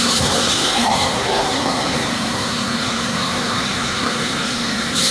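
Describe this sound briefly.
Kitchen faucet running steadily.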